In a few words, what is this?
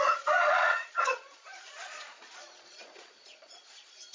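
rooster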